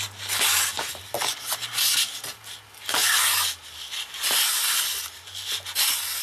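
Red embroidery thread being drawn through a pierced hole in white cardstock as the card is handled: a run of short scratchy rustles about a second apart, with a few light clicks.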